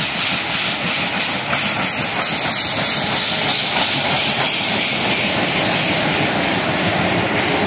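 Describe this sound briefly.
Taiwan Railway DT668, a DT650-class 2-8-2 steam locomotive, chuffing and hissing steam as it pulls away with its train, an even rhythm of exhaust beats growing louder as it draws near.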